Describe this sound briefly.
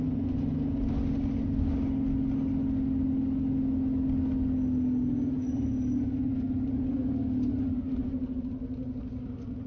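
Inside a Volvo B7RLE single-deck bus on the move: its rear-mounted six-cylinder diesel and ZF automatic gearbox run with a steady low drone.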